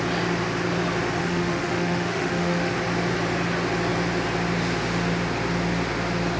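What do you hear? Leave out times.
Nippon Sharyo light rail car standing with its doors open, its air-conditioning and onboard equipment humming steadily.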